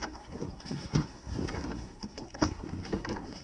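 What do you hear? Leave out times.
Plastic kayak hull scraping and knocking over river stones as it is dragged up onto a gravel bar.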